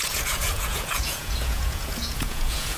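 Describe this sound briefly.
Cleaver chopping through a black chicken on a round wooden chopping block.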